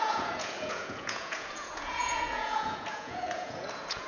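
Gymnasium sound during a basketball game: crowd voices with several short, sharp knocks of the basketball bouncing on the floor.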